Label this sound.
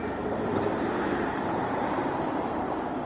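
railroad bell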